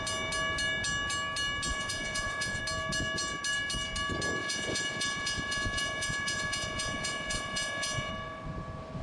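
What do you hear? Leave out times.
Electromechanical railroad crossing bell ringing rapidly, its hammer striking the gong over and over, over the low rolling rumble of a passing passenger train.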